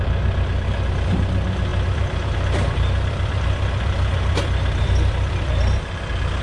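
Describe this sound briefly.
Kubota tractor diesel engine running steadily at idle.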